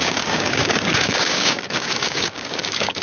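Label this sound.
flowing water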